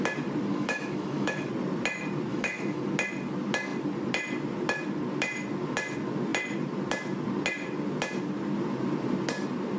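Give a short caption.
Hand hammer striking a hot 1095 steel knife blank on an anvil in a fast, steady rhythm of blows, each with a short metallic ring. The hammering is broken by a few brief pauses.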